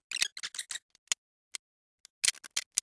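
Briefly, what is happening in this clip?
Vinyl seat upholstery being pulled, rolled and tucked by hand over a seat frame.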